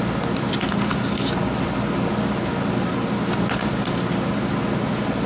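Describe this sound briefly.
Sharp little clicks and taps of a plastic glitter lip-gloss tube and its cap being handled over glass trays, in three small clusters.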